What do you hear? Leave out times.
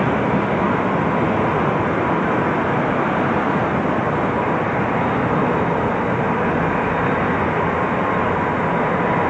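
Jet airliner engines running, a steady dense noise with a faint high whine over it.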